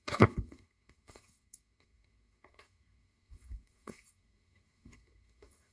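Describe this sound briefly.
Tarot cards being handled and shuffled: scattered soft rustles and light clicks.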